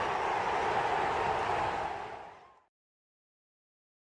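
Channel intro sound: a loud, steady rushing noise that fades out about two and a half seconds in, then silence.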